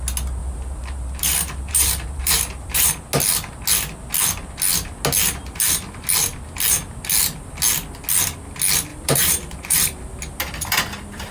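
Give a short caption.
Sharp mechanical clicks from hand work on an electric chainsaw.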